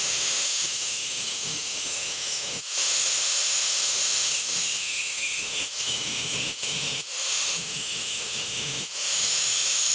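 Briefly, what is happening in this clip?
Electric angle grinder with a thin cut-off disc cutting through steel pipe held in a vise: a loud, steady grinding whine.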